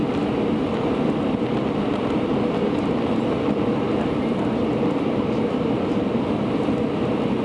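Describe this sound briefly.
Steady cabin noise inside an Airbus A320 on approach to land: engine and airflow noise heard through the fuselage as an even, unbroken low rush.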